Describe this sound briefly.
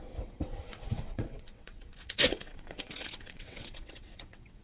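Cardboard box and its packing being torn open and rustled.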